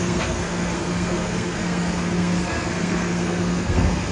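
Steady mechanical hum with a low droning tone that holds throughout.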